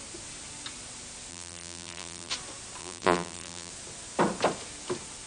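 Irregular small clicks and knocks of a picture frame being handled, the loudest about three seconds in and two close together around four seconds in.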